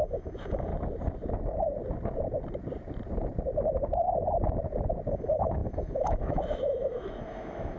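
Multicopter drone's propellers running, a steady droning hum whose pitch wavers up and down, with wind buffeting the microphone.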